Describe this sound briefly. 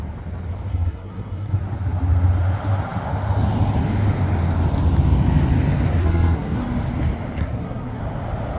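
Street traffic: cars and trucks driving past, their engine noise swelling and fading.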